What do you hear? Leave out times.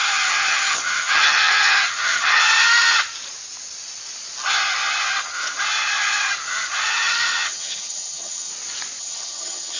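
Tropical rainforest ambience: a steady high hiss of insects.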